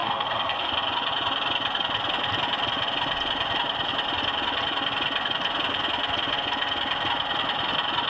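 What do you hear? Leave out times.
OO scale model train running along the track, heard from a camera wagon riding in the train.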